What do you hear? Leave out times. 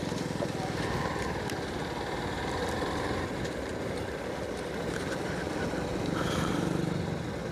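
Motorcycle ridden at speed on an open road: wind rushing over the handlebar-mounted microphone, with engine and tyre noise underneath.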